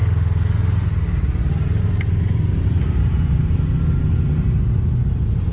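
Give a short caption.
Side-by-side UTV engines running at low speed with a steady, deep rumble as the machines crawl over rock.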